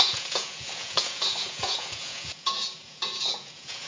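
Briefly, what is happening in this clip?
Sliced shallots sizzling in hot oil in a wok.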